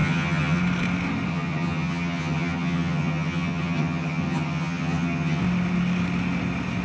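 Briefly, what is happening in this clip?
Delta 3D printer printing its first layer: a steady hum from the hotend cooling fan, with the stepper motors' whir rising and falling as the effector moves about the bed. The motors are driven by an Arduino Due on a hacked RAMPS 1.4 board.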